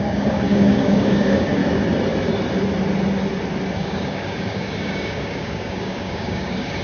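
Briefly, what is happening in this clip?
Electric passenger train passing close along a station platform.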